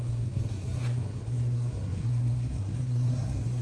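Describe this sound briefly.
1965 Sunbeam Rapier's four-cylinder engine idling steadily with a low, even hum.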